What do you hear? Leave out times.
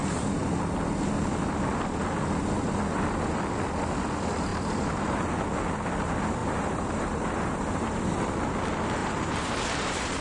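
Motorcycle engine running at a steady cruise, heard from the bike while riding, with wind rushing over the microphone.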